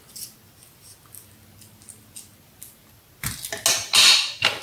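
Small craft scissors snipping: faint ticks of handling at first, then a quick run of four or five cuts in the last second and a half, the loudest just after four seconds.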